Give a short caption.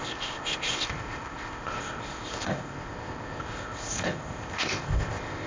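Knife cutting the skin off a half pork belly on a wooden cutting board: a handful of short, sharp knocks of blade and meat on the board at irregular intervals, over a steady low background noise.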